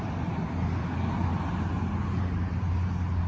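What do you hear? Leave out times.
Motor vehicle engine running nearby.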